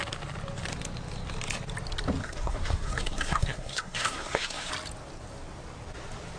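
A milky flour batter poured from a bowl into a metal pan, splashing and trickling, loudest about halfway through and easing off towards the end.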